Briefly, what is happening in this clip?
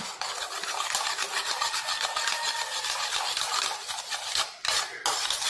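Metal spoon stirring starch powder into cold water in a glass bowl, clinking and scraping rapidly against the glass.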